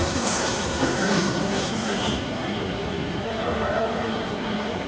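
Machine-room-less traction elevator heard from inside the car. For the first two seconds or so the doors slide shut with a rhythmic swishing, about two strokes a second. After that only the car's steady low hum remains.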